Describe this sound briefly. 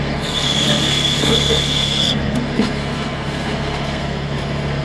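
Kitchen handling sounds.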